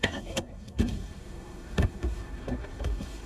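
Low, steady rumble of a car idling, broken by several sharp knocks and clicks about a second apart in the first half.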